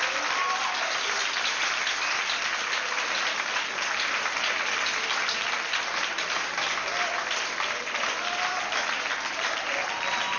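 Audience applauding steadily in a hall as a band is introduced.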